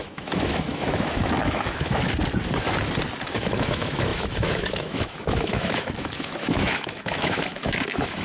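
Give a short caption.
Junk being rummaged through and shifted by hand in a dumpster, with continual irregular clattering, knocking and rattling of scrap and debris.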